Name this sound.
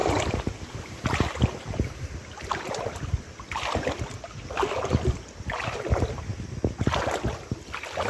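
footsteps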